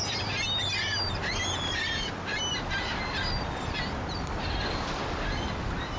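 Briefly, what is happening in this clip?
A flock of birds chirping and calling continuously.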